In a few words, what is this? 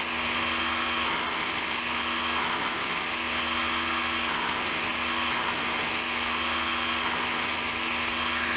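milling machine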